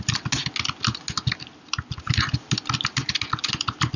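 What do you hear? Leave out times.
Typing on a computer keyboard: quick runs of key clicks as a line of text is entered.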